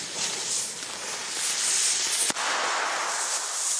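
Lit Black Cobra firecrackers hissing and sputtering as their fuses burn, with two sharp bangs, one about two and a half seconds in and one near the end.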